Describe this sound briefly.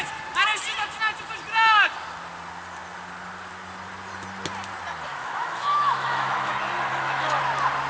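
Shouting voices at a youth football match.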